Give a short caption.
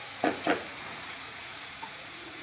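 Chopped onions and ginger-garlic sizzling in oil in a nonstick pan as they are stirred with a wooden spatula.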